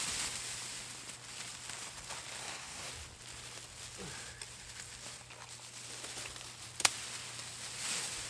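Crackly scraping and rustling of loose soil and dry stems being dug by hand with a small hand tool, with scattered small ticks and one sharp click about seven seconds in.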